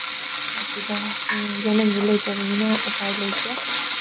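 Onions and green chillies frying in hot oil in a wok, a steady sizzle, with a spatula stirring through them. A low pitched tone comes and goes in the background.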